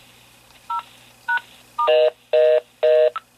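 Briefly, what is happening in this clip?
Keypad of a Vtech 6773 cordless phone handset being pressed button by button, each press giving a short two-tone touch-tone beep, in quick runs.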